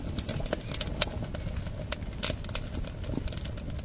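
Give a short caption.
Wood fire crackling inside a small sheet-steel tent stove.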